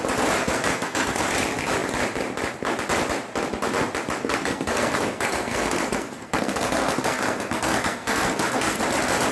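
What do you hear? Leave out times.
Strings of firecrackers going off in a dense, rapid crackle of bangs, with a few brief lulls.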